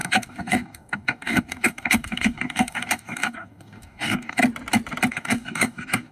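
Draw knife shaving a black locust peg blank clamped in a shave horse: quick, light scraping strokes, several a second, in two runs with a short pause about halfway.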